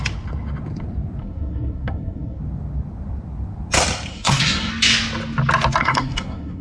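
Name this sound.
air rifle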